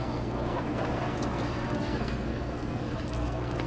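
Sportfishing boat's engine running with a steady low drone.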